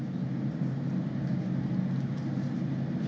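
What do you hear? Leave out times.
Steady low hum of a room's ventilation, with a few soft clicks and rustles of Bible pages being handled.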